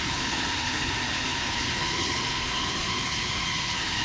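FPV racing quadcopter's brushless motors and propellers whining at a steady high pitch that rises slightly in the middle and eases off near the end. A rushing wind rumble over the onboard camera's microphone runs underneath.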